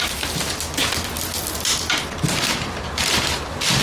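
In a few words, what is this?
falling plaster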